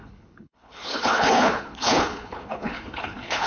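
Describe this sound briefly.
Close-miked eating: chewing and mouth smacks.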